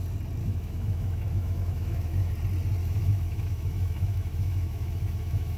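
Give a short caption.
Ford 5.0-litre Windsor V8 warming up after a cold start: after a brief near-silent gap it runs at raised revs with a steady drone.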